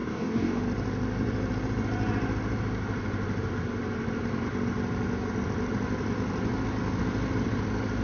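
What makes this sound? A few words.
engine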